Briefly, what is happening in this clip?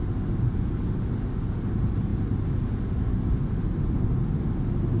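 Car cruising at motorway speed, heard from inside the cabin: a steady low rumble of tyre and engine noise.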